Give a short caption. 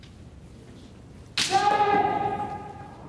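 Bamboo shinai clacking faintly.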